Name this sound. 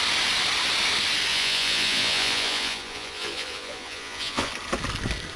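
water spray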